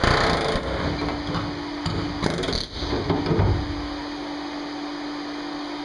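Pneumatic air chisel hammering through a van's sheet-steel floor, loud and rattling for about the first three seconds before it stops. A steady low hum carries on underneath.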